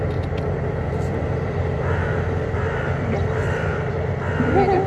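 Hooded crows cawing: a run of short, repeated caws starting about two seconds in, over a steady low rumble.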